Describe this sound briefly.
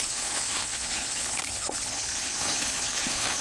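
Steady high-pitched insect chirring.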